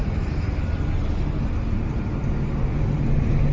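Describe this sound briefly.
Passing road traffic.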